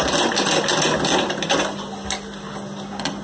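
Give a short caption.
Black domestic sewing machine stitching through heavy fabric.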